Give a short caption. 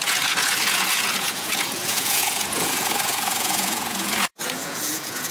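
Threshed seed and chaff pouring from a tarp into a plastic bucket: a dry rushing hiss with rustling of the tarp.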